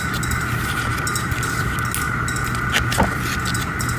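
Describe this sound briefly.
Pages of a glossy CD photo booklet being handled and turned.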